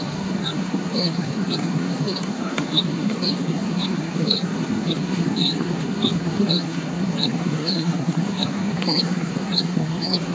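Steady patter of light rain on the lake and kayak. Over it, a short high squeak or chirp repeats evenly, a little more than twice a second.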